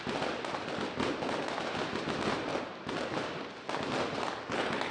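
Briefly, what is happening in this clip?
Fireworks going off without pause: a dense, rapid run of bangs and crackles from shells and rockets bursting overhead.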